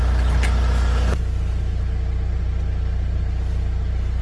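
Steady low hum of a running car engine. A brighter layer of sound over it cuts off abruptly just over a second in, leaving the engine hum alone.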